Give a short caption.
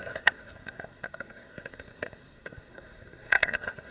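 Handling noise from a body-worn camera as the wearer moves and crouches on concrete tetrapods.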